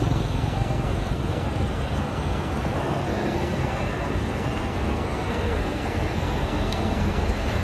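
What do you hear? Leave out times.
Road traffic going by.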